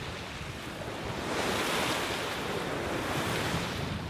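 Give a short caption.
Sea rushing past the hull of an Allures 51.9 sailing yacht under way, with wind buffeting the microphone.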